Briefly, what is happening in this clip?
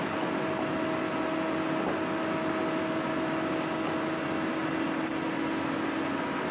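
Doosan DX225LC excavator's engine and hydraulic pump running under load, a steady hydraulic whine, as the SW1100 Super Wedge hydraulic rock splitter is pressed into the rock.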